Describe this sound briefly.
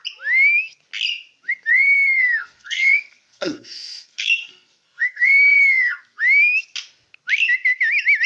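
Asian pied starling (jalak suren) singing.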